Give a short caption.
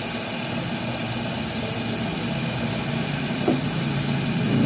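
Steady motor hum.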